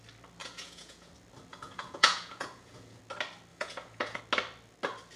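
Plastic food processor bowl knocked and tapped against a mesh strainer over a pot to shake out pureed vegetables: a run of sharp clicks and knocks, the loudest about two seconds in.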